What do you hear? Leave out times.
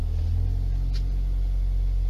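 A car's engine running at low speed, a steady low rumble heard from inside the cabin.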